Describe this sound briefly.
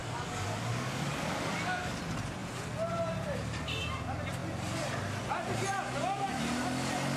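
Outdoor crowd of many people talking and calling out at once, indistinct overlapping voices, over the steady low hum of a car engine running close by.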